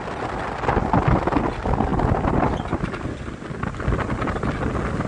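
Wind buffeting the microphone in uneven gusts on the open deck of a moving boat.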